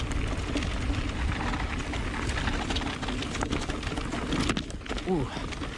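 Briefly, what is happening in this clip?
Full-suspension electric mountain bike rolling fast down a loose gravel trail: a steady rumble of tyres over stones and wind on the camera.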